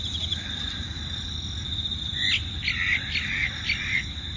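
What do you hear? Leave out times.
Outdoor ambience: a steady high-pitched insect drone with birds chirping in short bursts a few times, over a faint low rumble.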